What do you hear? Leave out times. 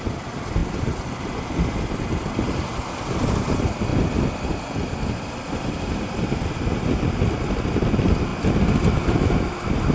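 Motorcycle riding noise on a Honda Africa Twin.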